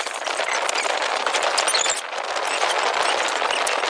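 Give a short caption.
Bubble wrap and plastic packaging crinkling and crackling as the food processor's parts are handled.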